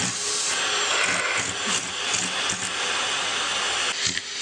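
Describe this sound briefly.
Vacuum cleaner running continuously.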